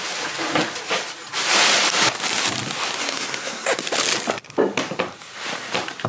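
Insulation slabs being handled and pushed up between wooden roof rafters: rustling and scraping, with a few sharp knocks about three and a half and four seconds in.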